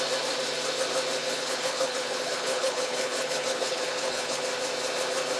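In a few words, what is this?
milling machine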